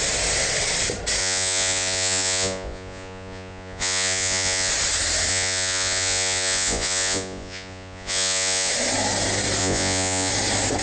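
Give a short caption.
Gravity-feed paint spray gun hissing steadily with compressed air as it sprays basecoat in passes over a car panel.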